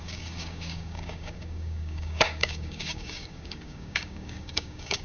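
A few scattered light clicks and taps as a skull replica is handled and turned over in the hands, over a low steady hum.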